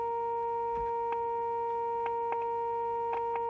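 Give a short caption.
Loudspeaker of a Bush AC31 valve radio sounding a steady mid-pitched test tone with overtones, the audio on a 470 kHz IF signal injected into the set to align its IF transformers.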